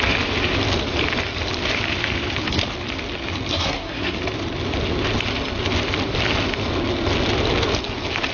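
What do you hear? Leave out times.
Mountain bike riding down a gravel and dirt singletrail, heard from a handlebar-mounted camera: wind buffeting the microphone, tyres crunching over the ground, and the bike and camera mount rattling and clicking over bumps.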